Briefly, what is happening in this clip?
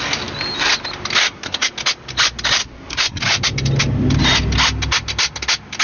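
Impact wrench running main bearing cap bolts down in many short bursts, the trigger feathered so each bolt is only snugged lightly before final torquing, moving from bolt to bolt.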